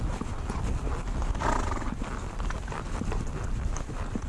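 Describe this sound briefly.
A horse's hooves clopping as it is ridden, under a heavy low rumble of wind on the microphone.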